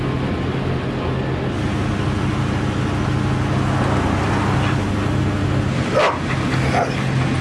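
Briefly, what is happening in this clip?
A steady low engine hum with a dog barking.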